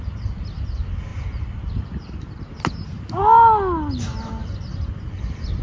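A single sharp crack about halfway through, typical of a golf club striking a ball, followed at once by a short pitched call that rises and falls. Faint bird chirps run throughout.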